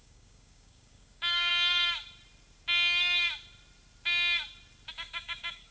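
Hunting horn blown in three long, steady blasts, each sagging a little in pitch as it ends, followed near the end by a quick run of about six short toots.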